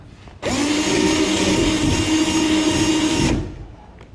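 Rockwell 20V cordless drill boring a hole through a kayak's hull for a pad eye rivet. It runs steadily at full speed for about three seconds, starting just under a second in, then stops. A short second burst from the drill comes near the end.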